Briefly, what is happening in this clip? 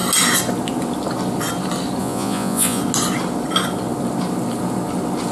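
A metal spoon clinking and scraping lightly against a ceramic bowl of chili: a scattering of short, soft clicks.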